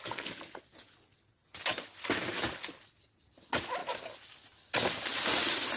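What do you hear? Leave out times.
A long-handled dodos chisel chopping into the tough frond bases of an oil palm.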